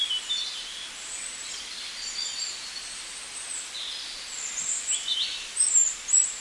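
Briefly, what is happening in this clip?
Small birds chirping and singing, many short high calls scattered throughout over faint background noise.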